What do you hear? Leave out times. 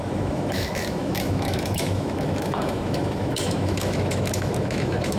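Metal wire grill clicking and rattling against the plastic housing and louvers of a mini-split indoor unit as it is worked into place by hand: scattered light clicks.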